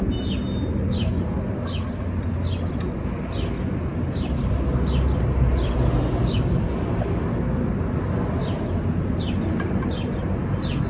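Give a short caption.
Outdoor background.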